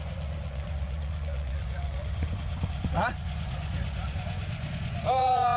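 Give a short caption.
Volkswagen Beetle's air-cooled flat-four engine running steadily at low revs as the car moves off slowly.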